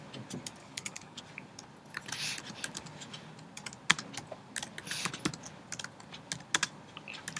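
Typing on a computer keyboard: quick, irregular key clicks with short pauses between runs of keystrokes.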